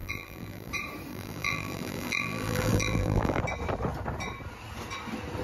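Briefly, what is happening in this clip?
Amtrak Pacific Surfliner bilevel passenger train rolling past close alongside the platform.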